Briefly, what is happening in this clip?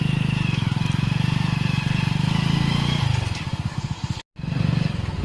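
Motorbike engine running steadily while riding, with a low hum.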